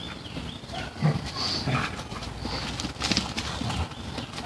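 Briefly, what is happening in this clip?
Two dogs play-wrestling on bare dirt: paws scuffling and thudding as they rear and tussle, in irregular soft knocks.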